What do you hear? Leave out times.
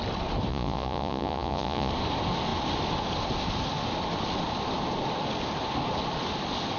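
Whitewater rapids rushing steadily, with wind buffeting the microphone.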